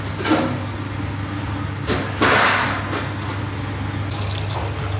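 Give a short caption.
Water running from a hose into stone dizi pots, filling them one after another for abgoosht, over a steady low hum. A few short clatters come through.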